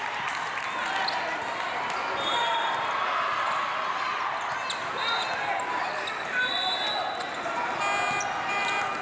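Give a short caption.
Gym ambience in a large, echoing hall: many voices talking and calling at once, with basketballs bouncing on the hardwood court as short, sharp knocks scattered throughout.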